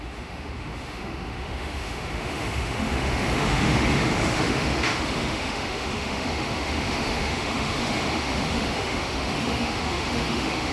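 A freight train passing: an EF210 electric locomotive goes by, followed by a long string of Chiki flat wagons loaded with steel rails, their wheels rolling steadily over the track. The sound builds to its loudest as the locomotive passes about four seconds in, then holds steady as the wagons roll by.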